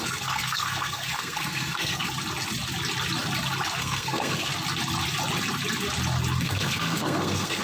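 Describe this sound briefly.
Water trickling steadily down a stone water-wall fountain and splashing into a small pond basin.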